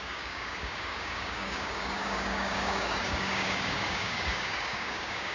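A Madrid EMT city bus passes close by. Its engine and tyre noise swell to a peak midway, with a steady hum while it goes past, over the general noise of street traffic.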